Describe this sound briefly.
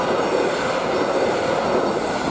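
Electric intercity train, a locomotive hauling double-deck passenger coaches, passing close by.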